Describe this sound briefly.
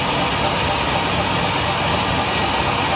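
Homemade sawmill machinery running with a steady, even noise that never breaks off.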